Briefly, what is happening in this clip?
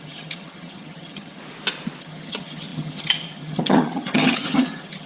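Scattered light metallic clicks and clinks from hands and a tool handling a bare motorcycle engine.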